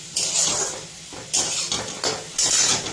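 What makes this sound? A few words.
spatula stirring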